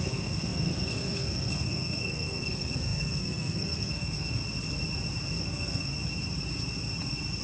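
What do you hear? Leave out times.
Steady high-pitched drone of insects, two even tones held throughout, over a loud steady low rumble.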